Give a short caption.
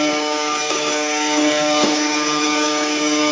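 Hollow-chisel mortiser running as its square chisel and auger plunge into hardwood to cut mortises: a steady motor whine with a few sharp knocks.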